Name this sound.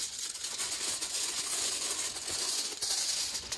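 aluminium foil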